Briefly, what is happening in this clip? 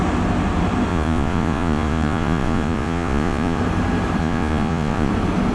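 LiuGong 6122E single-drum road roller's diesel engine running steadily as the roller works over soil.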